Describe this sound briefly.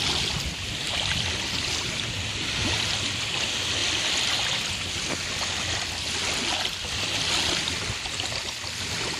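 Small waves lapping at the shore.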